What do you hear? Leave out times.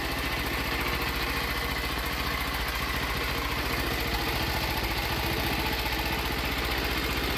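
Small single-cylinder diesel engine converted to run on woodgas, running with a steady firing beat.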